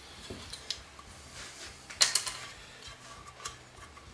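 A few faint clicks and knocks of small wooden blocks and strips being handled and set down, the loudest a little over two seconds in.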